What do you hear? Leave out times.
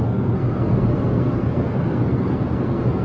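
Steady rumble of a car driving at motorway speed on the Autobahn: tyre and road noise with wind and a low engine drone, unchanging throughout.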